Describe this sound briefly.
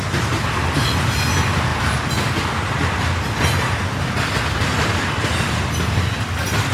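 Double-stack intermodal freight train rolling steadily past: a continuous rumble and clatter of container well cars on the rails.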